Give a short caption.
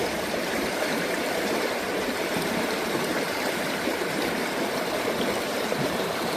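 Shallow stream running over rocks and through a small riffle: a steady rush and babble of water.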